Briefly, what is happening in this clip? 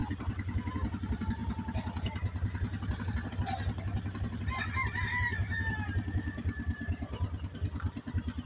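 Game roosters crowing.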